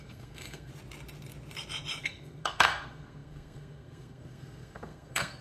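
Table knife sawing through toast with bacon and scraping on a ceramic plate, with a sharper scrape about two and a half seconds in and another near the end.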